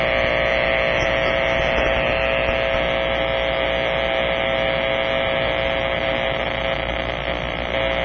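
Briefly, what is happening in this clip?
Power-line noise from a Kenwood amateur radio transceiver's speaker, received in AM at 50.1 MHz: a steady, harsh electrical buzz. It is radio interference from arcing on the power lines, which the owner ties to a damaged lightning arrester on a utility pole or a similar fault.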